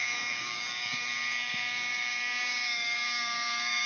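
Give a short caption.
Dremel rotary nail grinder running with a steady whine, its pitch wavering and dipping several times as it is pressed against a dog's nails to file them down.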